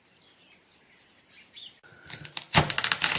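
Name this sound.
knife chopping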